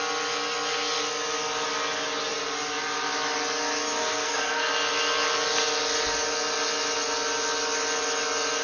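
DJI Mavic 3 quadcopter hovering: a steady propeller buzz made of several held pitches.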